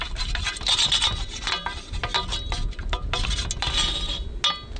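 Wooden spoon whisking eggs and milk in a metal pan: rapid clinks and scrapes of the spoon against the pan, stopping shortly before the end.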